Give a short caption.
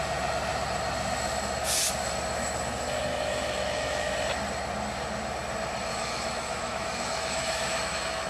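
Norfolk Southern GP33ECO diesel locomotive running steadily as it pulls away, its engine drone slowly fading.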